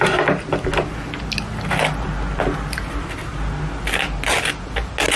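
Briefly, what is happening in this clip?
Butter knife spreading cream cheese on a toasted bagel half.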